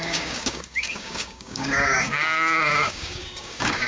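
Sheep bleating: one long, quavering bleat about two seconds in.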